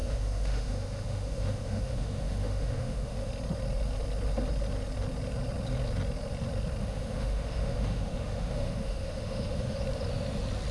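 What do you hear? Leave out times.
Steady wind buffeting on the microphone mixed with the low rumble of wheels rolling on asphalt while moving along a paved path.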